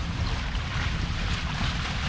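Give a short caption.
Wind buffeting the microphone in uneven low gusts over a steady wash of sea noise.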